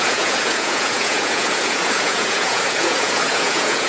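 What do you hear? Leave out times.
Heavy rain falling steadily on the leaves of banana and fruit trees, an even, unbroken hiss.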